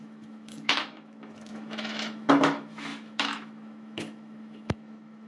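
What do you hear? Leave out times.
Light metallic clinks and rattles as a small steel bearing puller is worked off a ceiling fan motor's shaft and the ball bearing comes free.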